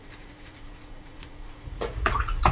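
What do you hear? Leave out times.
Squirrel-hair watercolour brush stroking faintly over cold-pressed paper.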